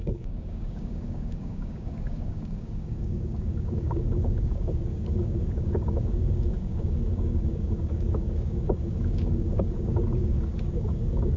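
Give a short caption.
Kayak moving across a lake, heard from a camera fixed to its hull: a steady low rumble of water along the hull with a faint steady drone and many small ticks and splashes.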